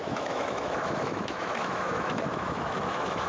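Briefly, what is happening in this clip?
Skateboard on concrete: wheels rolling rough.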